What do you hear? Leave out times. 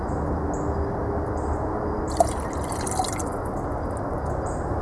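Ethanol pouring from a glass mason jar into kerosene in a tall PVC pipe, a steady splashing and dripping of liquid.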